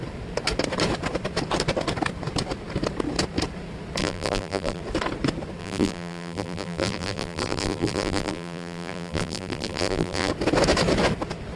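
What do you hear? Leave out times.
Small wooden jigsaw puzzle pieces clicking and clattering on a tabletop as hands pick them up, drop them and slide them about. It is a fast, irregular stream of light taps with short sliding scrapes.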